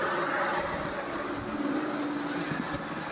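A vehicle engine hums, with a few wavering tones over steady road noise, and a short knock about two and a half seconds in.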